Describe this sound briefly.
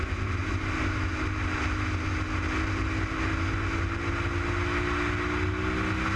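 Honda RC51's 1000 cc V-twin engine at track speed, heard under heavy wind rush on the onboard microphone. The engine note climbs and drops a few times as the bike accelerates and rolls off through the corners.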